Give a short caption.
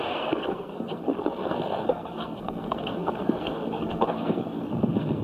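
Indistinct voices over a steady rushing background noise, with scattered sharp clicks.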